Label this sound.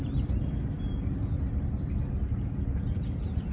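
outdoor ambience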